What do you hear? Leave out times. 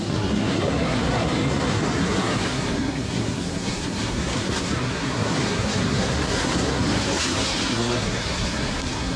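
Sea surf washing in and out around the feet at the water's edge, a continuous rush of foaming water that swells several times as waves come in, with wind buffeting the microphone.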